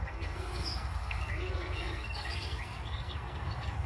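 Small songbirds chirping and twittering in quick short notes, busiest through the middle, over a steady low rumble.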